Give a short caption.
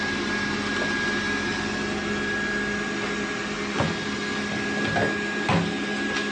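Xiaomi S10+ robot vacuum running.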